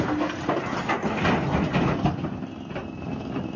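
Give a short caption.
SANY hydraulic excavator's diesel engine running steadily under load while its bucket digs through broken quarry rock.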